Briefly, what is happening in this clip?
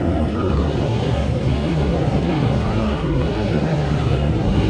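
Heavy equipment engines running steadily: a continuous low engine drone with no break.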